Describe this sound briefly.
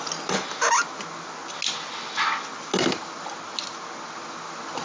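Small plastic makeup containers handled close to the microphone: about four sharp taps and knocks, with brief rubbing and scraping in between.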